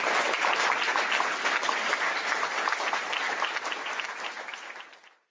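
Audience applauding, dying down and then cutting off abruptly a little over five seconds in.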